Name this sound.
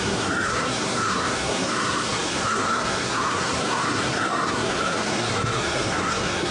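bird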